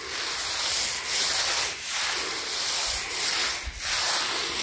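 Tall grass rustling as a hand sweeps through it, in several swelling brushing strokes.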